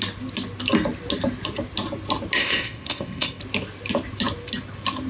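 Metal fork clicking and tapping against a serving dish in quick, irregular strokes while mashing chopped canned tomato.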